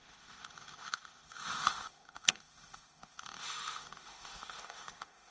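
Baitcasting reel cranked in two short spells, slowly working a lure back, with a single sharp click between them.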